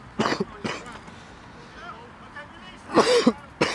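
A person close to the microphone coughing: two short coughs about half a second and a second in, then a louder burst of voice near the end.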